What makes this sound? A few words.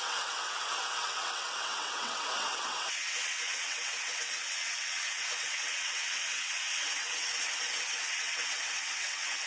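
electric drill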